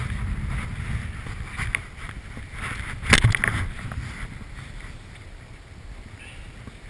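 Rustling of a skier's jacket and gloves as he moves and handles his poles, with a light click about one and a half seconds in and a sharp knock, quickly repeated, about three seconds in.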